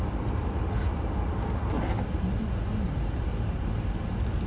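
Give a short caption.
A steady low rumble, like a moving vehicle's road noise, broken by a few brief sharp sounds.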